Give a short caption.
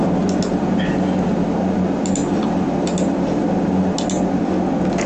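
Computer mouse clicking, about eight scattered sharp clicks, some in quick pairs like double-clicks, over a faint steady low hum.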